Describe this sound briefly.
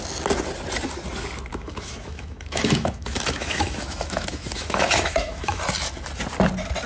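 Plastic bubble wrap and polythene bags crinkling and rustling as they are handled and unwrapped, with a few sharp clicks and knocks.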